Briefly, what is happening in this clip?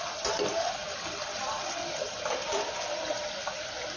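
Bitter gourd rings deep-frying in hot oil in a steel kadai, a steady sizzle.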